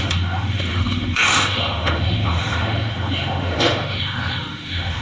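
Low steady hum with a sharp clink about one and a half seconds in and a fainter one about three and a half seconds in, as a spoon knocks against a steel mixing bowl while spice mix is tipped onto maize flour.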